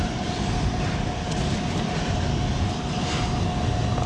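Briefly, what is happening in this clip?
Steady low roar of high, fast river water rushing below the dam.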